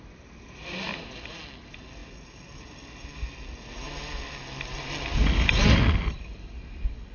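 F550 hexacopter's six brushless motors and propellers buzzing, growing louder as it swoops down and passes directly over the microphone about five and a half seconds in. The propeller downwash buffets the mic with a low rumble, and the sound falls away quickly after the pass.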